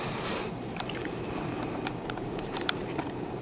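Handling noise from a handheld camera being moved: a few small sharp clicks and rustles over a steady low background hum.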